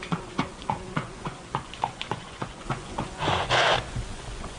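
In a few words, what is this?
horse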